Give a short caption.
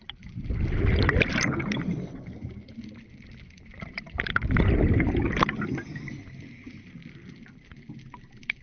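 Scuba diver breathing underwater through a regulator.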